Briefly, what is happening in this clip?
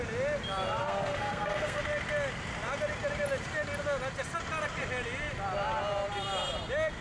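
A small group of protesters shouting slogans in chorus, phrase after phrase, over a steady hum of street traffic.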